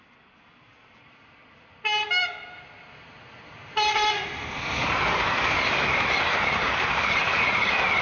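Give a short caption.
Siemens Velaro RUS "Sapsan" high-speed electric train sounding short horn blasts on its approach.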